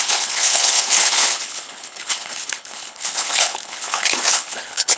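Plastic mailing bag and foam packing wrap crinkling and rustling as a parcel is opened and its contents are unwrapped. A dense rustle runs for about the first second and a half, then gives way to a string of separate sharp crackles.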